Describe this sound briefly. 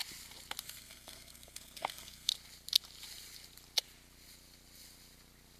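Red deer moving about on a forest floor of needles and twigs.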